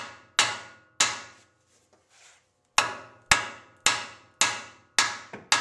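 Hammer blows on the steel spindle of a 1989 Isuzu Trooper's front suspension, struck to shock the upper ball joint's tapered stud loose. There are three sharp, ringing strikes, a pause of about two seconds, then six more at about two a second.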